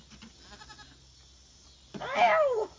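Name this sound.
goat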